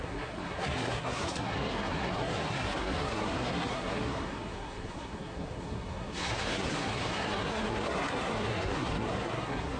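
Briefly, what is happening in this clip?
Surf washing onto a sandy beach, with wind buffeting the microphone.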